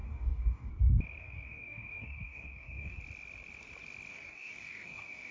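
An insect trills steadily on a single high pitch, starting about half a second in and continuing without a break. A brief low thump comes just before the trill starts.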